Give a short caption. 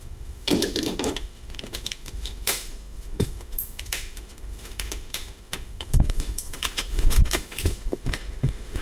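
Irregular sharp plastic clicks and taps as wiring connectors and clips are pried loose on a hybrid battery pack.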